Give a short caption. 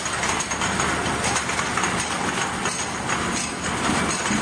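Ultrasonic vial-washing machine running.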